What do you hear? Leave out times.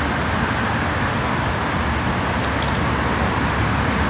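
Steady, even outdoor background noise.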